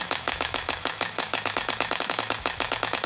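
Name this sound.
gatling gun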